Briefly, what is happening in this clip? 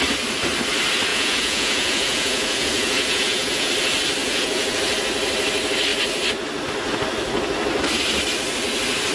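Homemade vapour blaster in use: a brass nozzle sends a steady hissing jet of compressed air and water-abrasive slurry onto a metal part, over a constant low hum.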